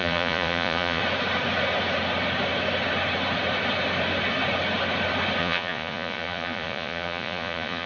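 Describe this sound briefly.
Yanmar YH850 rice combine harvester's diesel engine running steadily.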